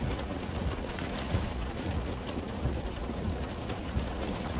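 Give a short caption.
Rain falling on a car's windshield and roof, heard from inside the cabin: a dense, steady patter of drop ticks over a constant low rumble.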